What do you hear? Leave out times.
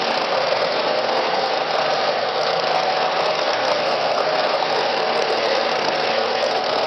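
Froth flotation cells running: a loud, steady whirring drone of the agitator motors and air, with a constant hum and no change in pitch.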